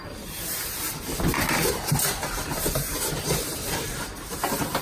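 Boxed Funko Pop figures being handled in a cardboard shipping box: cardboard rubbing and scraping, with a few louder knocks and rustles about one and a half to two seconds in.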